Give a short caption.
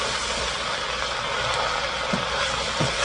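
A wooden spoon stirring vegetables in a stainless-steel stockpot, knocking now and then against the pot, over a steady sizzling hiss of food frying.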